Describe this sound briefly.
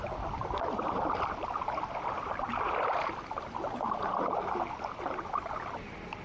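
Kayak paddle strokes in creek water.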